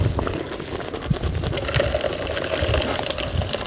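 Thick curry being poured from an iron kadai into a steel vessel: a soft, wet, sliding pour with many small clicks and crackles.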